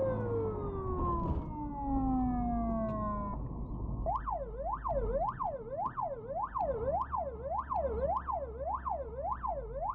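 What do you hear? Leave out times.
Ambulance siren in a fast yelp.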